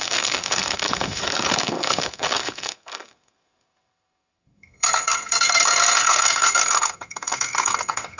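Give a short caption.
Cat food being handled in a dish, clinking and rattling against the bowl. It comes in several bursts.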